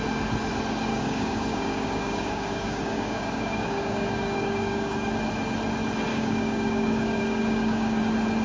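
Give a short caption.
Volvo crawler excavator running steadily, its diesel engine and hydraulics giving a continuous hum with a few held tones while the hydraulic cab riser moves the cab.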